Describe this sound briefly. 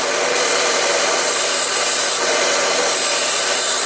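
Belt grinder running with an N690 steel knife blade held against the belt over its contact wheel, grinding the bevels: a steady grinding noise.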